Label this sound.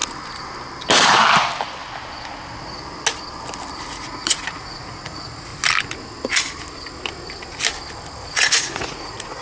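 pistol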